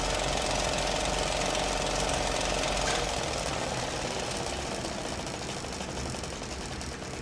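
A steady mechanical-sounding noise that slowly fades, with a short click near the middle.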